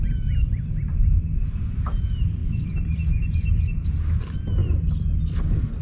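Birds chirping and calling, with short repeated high notes and a few sharper single notes, over a steady low rumble.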